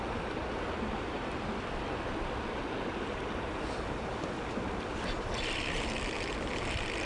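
Steady rushing of a flowing trout stream, with a brighter, hissier stretch for about two seconds past the middle.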